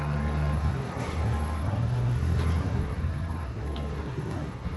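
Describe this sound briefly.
Street traffic: cars going by with a steady low engine rumble and tyre noise.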